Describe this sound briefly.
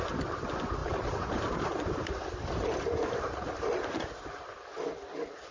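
Philodo two-wheel-drive fat-tire e-bike ridden over rough desert ground.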